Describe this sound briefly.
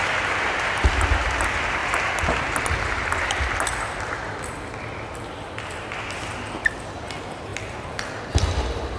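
Table tennis ball ticking off the paddles and table in a short rally.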